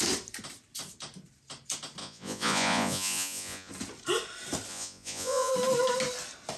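Scissors slitting the packing tape on a large cardboard shipping box, then the cardboard flaps being pushed open and papers inside rustling, with sharp clicks and knocks. About two thirds in there is a brief wavering pitched vocal sound, and a sharp knock comes near the end.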